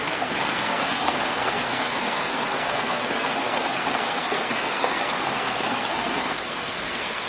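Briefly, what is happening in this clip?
Shallow mountain stream rushing and splashing over rocks and small cascades.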